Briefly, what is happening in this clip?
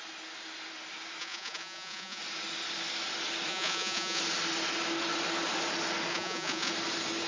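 A train passing close by.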